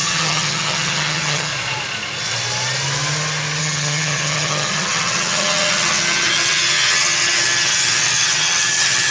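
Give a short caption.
Mercedes-Benz Unimog trial truck's engine working under load as it climbs a steep grassy slope.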